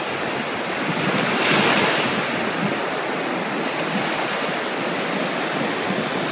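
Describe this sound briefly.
Small ocean surf breaking and washing up onto a sandy beach.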